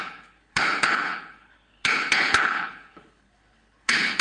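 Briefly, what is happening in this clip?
Hammer driving a carving chisel into a wooden djembe shell, cutting a geometric relief pattern.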